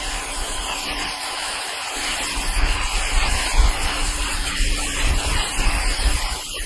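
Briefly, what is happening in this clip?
Steady hissing spray of a Ryobi 1600 psi electric pressure washer's turbo-nozzle jet blasting moss and grime off roof shingles.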